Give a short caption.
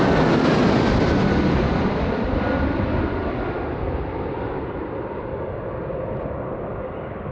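Airbus A320-family twinjet on final approach with gear down, flying low overhead. Its jet engine noise builds to a peak.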